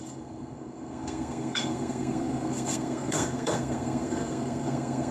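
Light ceramic clinks: a bowl set down on a plastic cutting board, then an egg tapped twice against the bowl's rim to crack it. Under it runs the steady hum of a washing machine.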